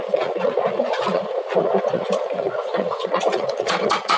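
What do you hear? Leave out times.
Ground rice flour being sifted: a hand sieve shaken quickly back and forth makes a fast, rhythmic rasping.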